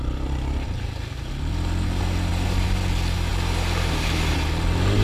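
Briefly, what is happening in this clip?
2008 Suzuki LTZ 250 quad's single-cylinder four-stroke engine revving, its pitch rising and falling again and again as the throttle is opened and closed on a dirt track.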